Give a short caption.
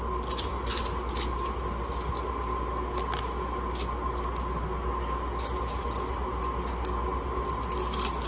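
Hand-handling sounds of fingers pressing and rubbing a coin on a glossy plastic cover: scattered light scrapes and clicks over a steady background hum.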